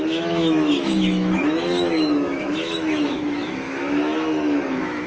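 A steady engine drone whose pitch wavers slowly up and down, over faint chirps of small birds.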